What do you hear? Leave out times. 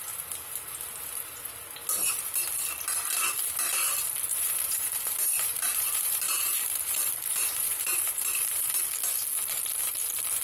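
Ginger and spring onion sizzling in hot oil in a stainless steel pot, with a metal spatula clicking and scraping against the pot.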